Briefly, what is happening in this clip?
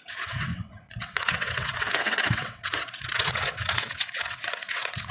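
A plastic Kurkure snack packet crinkling and rustling as it is squeezed and shaken over a steel bowl, with the snack pieces dropping into the bowl.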